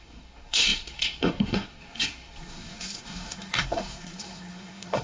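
Plastic cable ties being snipped with cutters: a few sharp clicks and snips at uneven intervals, with light clatter of small parts being handled.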